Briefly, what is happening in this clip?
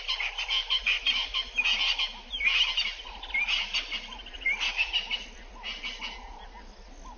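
Frogs and insects calling in the bush at dusk: a steady, evenly repeated low pulsing call and a faster high ticking.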